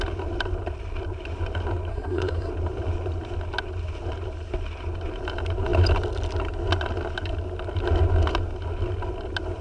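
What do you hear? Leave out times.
Wind buffeting the microphone with a steady low rumble, and water rushing and slapping around a small sailing dinghy under way in gusty wind. Frequent sharp ticks and knocks run throughout, and the noise swells louder a few times.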